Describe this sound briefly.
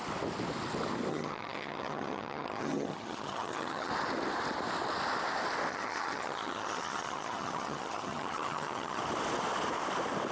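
Seawater washing and splashing against a container ship's steel bow and anchor chain, rising and falling in level, with wind buffeting the microphone.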